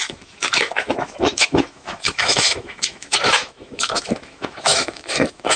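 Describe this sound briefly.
Close-miked eating of braised chicken feet: biting and chewing, heard as a dense, irregular run of mouth clicks and smacks.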